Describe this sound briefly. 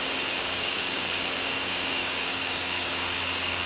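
Electric motor and propeller of a GWS Beaver radio-controlled model plane in flight, heard from a camera on board: a loud, steady high-pitched whine over a dense rush of air noise, with no change in speed.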